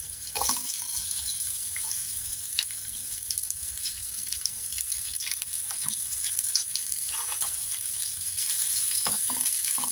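Red onion and garlic sizzling in a little oil in a stainless steel frying pan, stirred and pushed apart with a spatula that scrapes and taps against the pan. The sizzle is steady, with the scraping getting busier and louder near the end.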